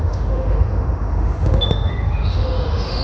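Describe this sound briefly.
Small birds chirping.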